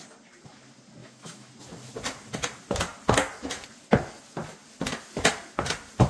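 Footsteps on wooden stairs in an empty house: from about two seconds in, a run of sharp, irregular steps, about two or three a second.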